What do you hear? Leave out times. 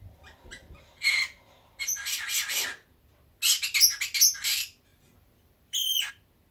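Lovebird chirping.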